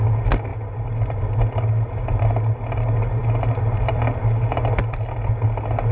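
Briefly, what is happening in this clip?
Bicycle rolling over a concrete path and sidewalk, picked up through a handlebar-mounted GoPro Hero 4: a steady low rumble of ride vibration, with frequent small clicks and knocks as the bike and camera mount rattle over bumps.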